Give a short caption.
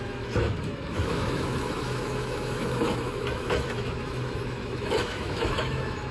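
Peterbilt 520 automated side-loader garbage truck running while its hydraulic arm lifts and dumps recycling carts, with repeated clanks and the clatter of recyclables falling into the hopper.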